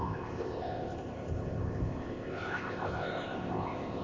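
Spectators and coaches talking over one another in a school gym, with no single clear speaker, growing a little louder about two and a half seconds in.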